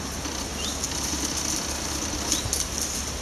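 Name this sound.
insects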